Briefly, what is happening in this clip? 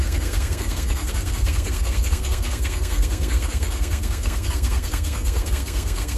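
Fingers vigorously scrubbing shampoo lather into wet hair and scalp: a continuous rubbing and squishing of foam, steady throughout, over a steady low rumble.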